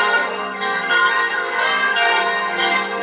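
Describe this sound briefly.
Several church bells ringing together in a continuous Sunday peal, their strokes overlapping in a steady rhythm.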